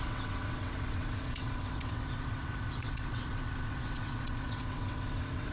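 A thin stream of water pouring from the water heater's faucet and splattering onto concrete, with a few sharp clicks, the loudest about one and a half seconds in and two more close together about three seconds in.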